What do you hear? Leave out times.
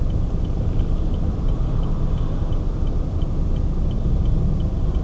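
Low, steady engine and road rumble of a car in slow stop-and-go traffic, heard from inside the cabin.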